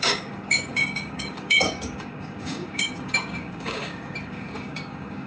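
Metal cutlery clinking against crockery in a string of sharp, short-ringing clinks: two loud ones about a second and one and a half seconds in, then sparser, fainter ones.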